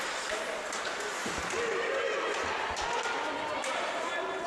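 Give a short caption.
Ice hockey rink sound of live play: a handful of sharp clacks and knocks from sticks, puck and boards over a steady rink hum, with faint voices of players and spectators.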